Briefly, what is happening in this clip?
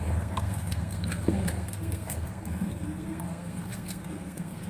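Chicken biryani crackling softly in its pan on the stove: irregular light pops and ticks as the layered rice cooks, over a steady low hum.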